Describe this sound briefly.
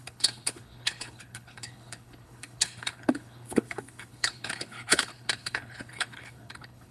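Irregular small metallic clicks and ticks as a heavy snap ring is worked by hand into its groove above the clutch pack in a Subaru 5EAT automatic transmission case, over a faint steady low hum.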